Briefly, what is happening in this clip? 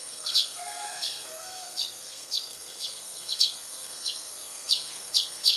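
Sparrows chirping.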